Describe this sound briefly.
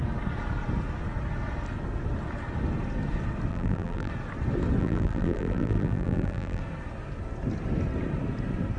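Wind buffeting the microphone and open-sea water moving around a kayak, in uneven swells, with a faint steady drone running underneath.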